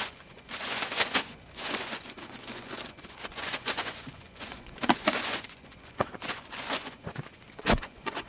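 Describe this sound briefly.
Thin plastic sheeting rustling and crinkling in irregular bursts as it is spread and pulled over a car body.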